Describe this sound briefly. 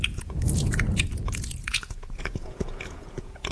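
Close-miked wet mouth sounds for ASMR spit painting: a dense, irregular stream of spitty lip and tongue clicks and smacks.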